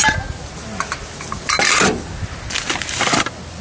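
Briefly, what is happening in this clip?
Camping cookware and small gear being unpacked by hand from a soft-sided bag: metal pots and utensils clinking and knocking, items set down on a wooden deck, with rustling of the bag in between.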